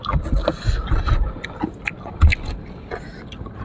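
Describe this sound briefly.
Close-up eating of sour fruit: irregular biting and chewing, with short wet clicks and crunches and a few soft low knocks.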